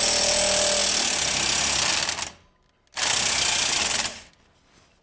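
Impact wrench hammering on the centre bolt of a lawnmower's PTO clutch to break it loose, in two bursts: one of about three seconds, then after a short pause one of about a second.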